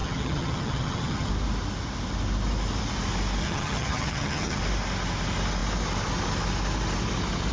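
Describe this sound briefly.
The 7.0L V8 engine of a 1995 Ford F700 truck idling steadily with a low rumble.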